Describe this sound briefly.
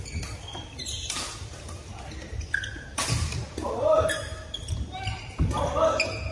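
Badminton rackets striking a shuttlecock during rallies.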